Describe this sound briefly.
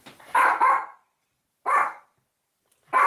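A dog barking.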